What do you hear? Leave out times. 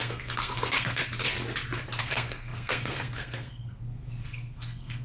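Plastic snack pouch crinkling as a hand rummages in it.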